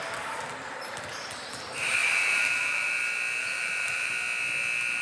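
Basketball scoreboard horn sounding one long steady blast, starting abruptly about two seconds in after a stretch of gym noise.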